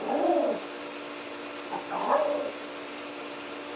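Two short animal calls that bend up and down in pitch, one near the start and one about two seconds in, over a faint steady hum.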